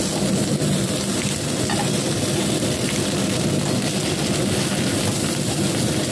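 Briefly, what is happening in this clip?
Slices of Cantonese turnip cake (lo bak go) sizzling steadily as they pan-fry with little or no oil in a nonstick frying pan. A few light clicks come from metal tongs turning the pieces.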